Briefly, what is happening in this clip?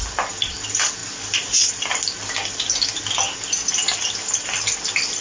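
Strips of eggplant frying in hot oil in a pan: a light sizzle with scattered small pops and crackles.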